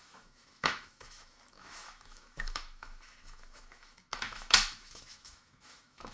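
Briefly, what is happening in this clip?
A trading-card box being opened by hand: tearing and rustling of its cardboard and wrapping, with sharp clicks and knocks as the cased cards inside are handled.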